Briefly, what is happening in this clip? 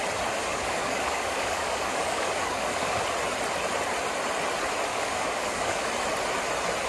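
Shallow, fast river running over rocks, a steady rush of flowing water.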